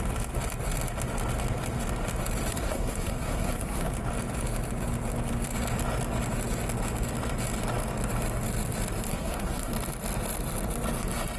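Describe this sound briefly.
Electric arc welding on a large steel pipe joint: the arc crackles and hisses steadily over a steady low engine hum.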